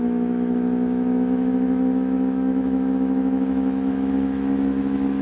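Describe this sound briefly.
Honda CB500 race bike's parallel-twin engine heard from on board at racing speed.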